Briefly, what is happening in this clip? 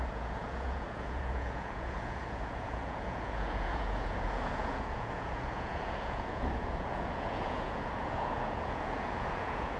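Honda CBF motorcycle engine running steadily at low speed, a continuous low rumble over city street traffic noise.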